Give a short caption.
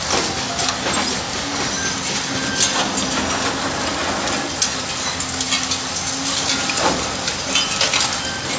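High-reach demolition excavator running with a steady engine hum while its attachment breaks into a brick wall; bricks and debris clatter down in scattered cracks and knocks.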